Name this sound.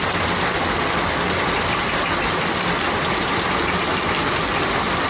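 rain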